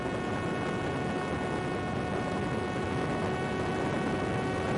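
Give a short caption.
Parrot Disco fixed-wing drone in flight, heard on board: its electric motor and propeller give a steady whine that holds one pitch, over a loud rush of wind.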